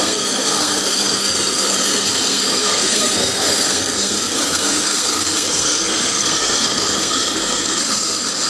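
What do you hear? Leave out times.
Floating fish feed extruder machine running steadily.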